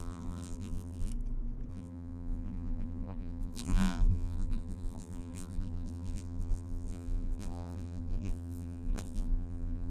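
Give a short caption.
Close-miked biting and chewing of a Korean corn dog, in irregular mouthfuls.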